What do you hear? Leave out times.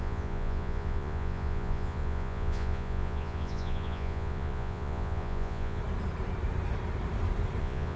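Bees humming around the blossoms of a white ipê tree, over a steady low outdoor rumble.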